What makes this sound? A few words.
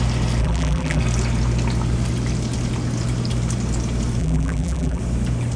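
deep frying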